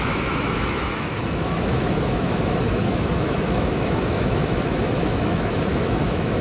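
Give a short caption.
Loud, steady rush of a flood-swollen river pouring over a waterfall ledge into white-water rapids, raging after heavy rain.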